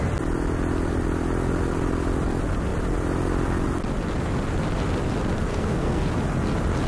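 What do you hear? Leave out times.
A vehicle engine running on the move under heavy wind buffeting on the microphone, its pitched engine note rising and fading several times.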